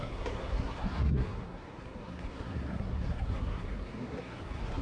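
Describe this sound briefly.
Wind blowing over the microphone outdoors, swelling and easing in gusts.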